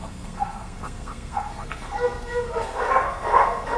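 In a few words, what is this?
dog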